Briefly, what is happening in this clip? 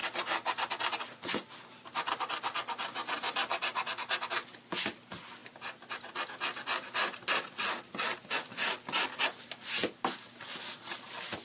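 Book repair knife scraping old paper off the edge of a book's cover board in many quick, short strokes, with a few brief pauses. It is trimming away old acidic pastedown paper so a new endsheet can be attached.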